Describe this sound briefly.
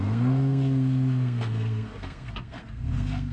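Jeep Wrangler Rubicon's engine revving up and easing off in repeated bursts as it crawls up a rocky climb.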